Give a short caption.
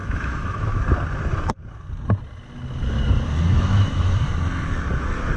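Single-cylinder four-stroke engine of a KTM 350 EXC-F Six Days enduro bike revving up and down under throttle as it climbs a rocky track. The sound breaks off suddenly several times.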